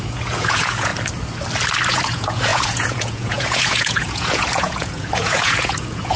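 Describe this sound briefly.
Rubber boots wading through shallow floodwater on grass: irregular soft sloshing splashes with each step.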